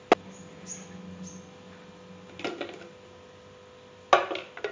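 Hard plastic clicking and knocking as the pink lid and clear plastic bowl of a small electric food chopper are handled and fitted together: one sharp click about a third of a second in, then short clattering knocks near three seconds and again near the end.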